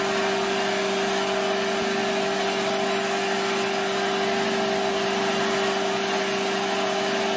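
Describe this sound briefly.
Belt polishing machine grinding the inside of a stainless steel dish head, its abrasive belt running over a contact wheel against the metal: a steady whine over a dense, even hiss, unbroken throughout.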